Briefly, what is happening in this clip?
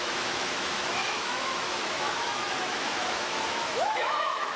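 Steady rush of running water at a shallow animal touch pool, with a little sloshing as hands move in the water.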